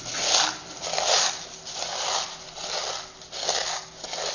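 Corn flakes being crushed by hand in a small stainless steel bowl: dry crunching that comes in repeated squeezes, a little more than one a second.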